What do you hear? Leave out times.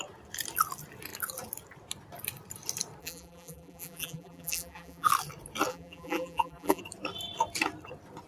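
Close-up eating sounds of crispy fried chicken wings being torn apart, bitten and chewed. Many sharp, irregular crackles and clicks of the crunchy coating, along with mouth sounds.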